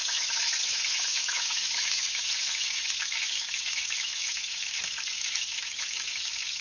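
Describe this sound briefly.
Battered oyster mushroom pieces sizzling steadily in hot oil in a frying pan, with a few faint clicks of metal tongs as pieces are turned and lifted out.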